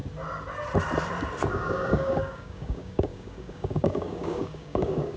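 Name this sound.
rooster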